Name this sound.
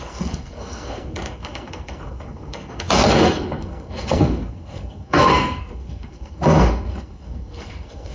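car bumper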